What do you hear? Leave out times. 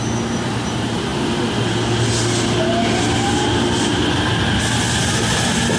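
JR West 227 series 'Red Wing' electric train pulling away from the platform.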